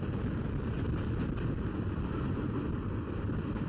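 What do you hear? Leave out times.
Class 55 Deltic locomotive's twin Napier Deltic two-stroke engines running hard, a loud steady drone heard close up from the train.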